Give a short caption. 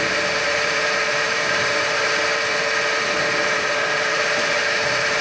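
Steady machine hum with a held whine.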